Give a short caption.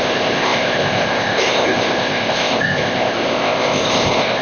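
Steady loud mechanical running noise with a thin high whine that comes and goes and a few light clicks.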